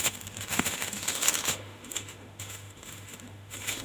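Crinkling and crackling of a small red plastic wrapper being handled and pulled open, busy for the first second and a half or so and then dying away.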